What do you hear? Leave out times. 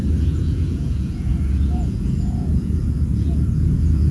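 Wind rumbling on the microphone, with small birds chirping faintly and intermittently over an open rice paddy.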